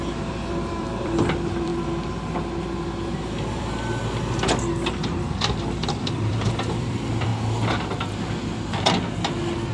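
JCB 3DX backhoe loader's diesel engine running steadily with a held tone while the backhoe arm works a heap of soil. About five sharp knocks and clanks from the bucket and arm linkage sound through it, the loudest about eight and a half seconds in.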